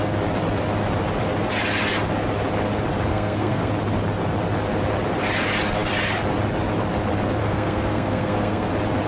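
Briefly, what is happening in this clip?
AutoGyro MTOsport gyroplane in cruising flight: the steady drone of its pusher engine and propeller, with wind noise in the open cockpit.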